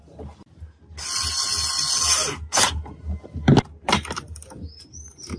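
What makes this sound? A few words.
cordless drill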